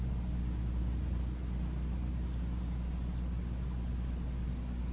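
Steady low droning hum with no change and no other sound standing out.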